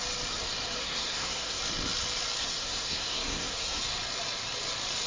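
An engine running steadily under an even hiss, with one dull bump about one and a half seconds in.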